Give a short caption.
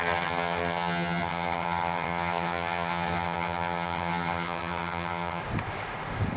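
Howrah–Pune AC Duronto Express passing at speed.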